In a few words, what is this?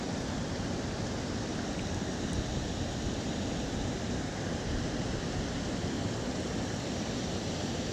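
stream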